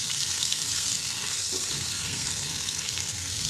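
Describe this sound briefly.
Potato chunks sizzling in hot oil in a non-stick frying pan, stirred and turned with a wooden spatula.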